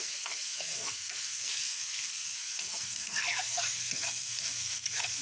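Ground pork sizzling steadily as it sautés in oil in metal frying pans, with a metal spatula scraping and clinking against the pan again and again as it is stirred.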